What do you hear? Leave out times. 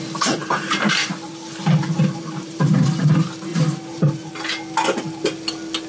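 Scattered clinks and knocks of a steel pan and metal utensils, irregular throughout, over a steady low hum.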